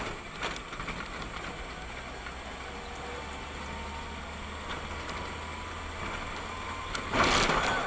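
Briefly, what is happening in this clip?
Steady engine and road noise inside a moving car, with a low engine hum.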